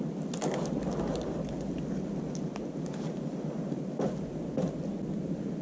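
Wood fire burning, a steady rush of flame with scattered crackles, and two sharp pops half a second apart a little over halfway through.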